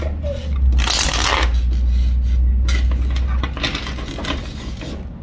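A deck of oracle message cards being shuffled by hand: a loud rush of cards riffling together about half a second in, then softer rustling and a couple of light taps near the end.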